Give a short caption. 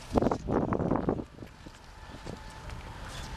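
Ice skate blades scraping and gliding over snow-covered natural ice, with wind rumbling on the microphone.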